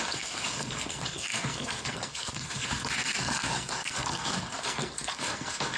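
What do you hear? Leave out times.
Several dogs eating wet food out of plastic slow-feeder bowls: an irregular run of licks and chews with small knocks.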